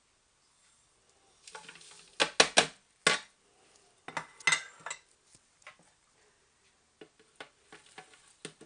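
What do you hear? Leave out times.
Chopped chutney ingredients being tipped from plates into a blender jar: bursts of clinks and clatters of plates and spoons against the jar.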